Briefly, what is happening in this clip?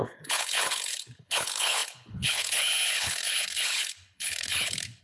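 Cordless impact wrench (Milwaukee M18 Fuel) working the 14 mm bolts that hold the drive shaft to the differential flange.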